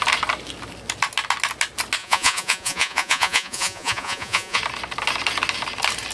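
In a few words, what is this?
computer mouse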